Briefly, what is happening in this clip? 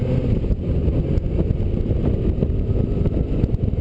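Honda Gold Wing touring motorcycle riding along an open road: steady engine, road and wind noise.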